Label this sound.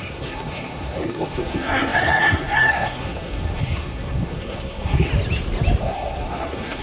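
rooster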